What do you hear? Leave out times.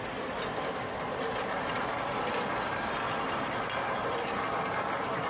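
Rotary bottle-filling machine running, its star wheels carrying flat glass bottles: a steady mechanical clatter with frequent small clicks and glass-on-glass clinks, growing gradually louder.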